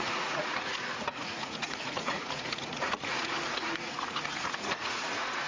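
Playing cards and paperboard card boxes being handled fast by hand: a dense crackle of clicks and rustling.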